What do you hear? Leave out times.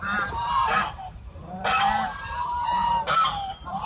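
A flock of white domestic geese honking, with many short calls overlapping in quick succession throughout.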